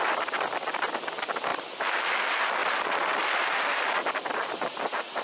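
Rushing whitewater pouring over a rock ledge into a gorge, a steady loud wash of noise, with wind buffeting the microphone in gusts.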